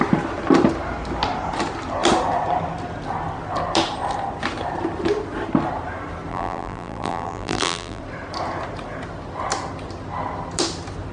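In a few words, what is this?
fan grille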